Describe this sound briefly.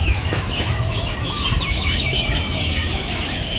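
A crowd of small birds chirping and twittering, the calls coming in busy runs.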